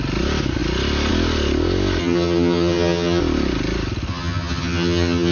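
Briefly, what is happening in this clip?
2009 KTM 530 EXC's single-cylinder four-stroke engine under way on a dirt trail, its revs rising and falling continuously with the throttle, with scattered clattering from the bike.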